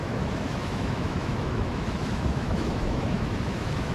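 River whitewater rushing and splashing steadily around a kayak on a standing wave, with rumble from water and wind on the camera's microphone.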